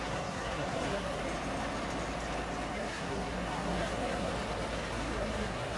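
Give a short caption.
Cruise ship's engine running steadily as the ship manoeuvres alongside the quay to moor: a low hum under an even, constant noise.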